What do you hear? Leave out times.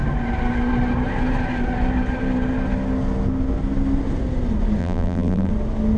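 Acura RSX's K20 four-cylinder engine heard from inside the cabin, held at high revs.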